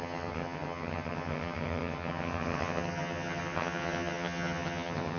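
Sea waves washing onto the shore, the rush swelling to a peak about four and a half seconds in, with wind buffeting the microphone.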